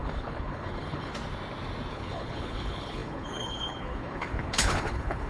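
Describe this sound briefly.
City street traffic: a steady rumble of cars and trucks driving past.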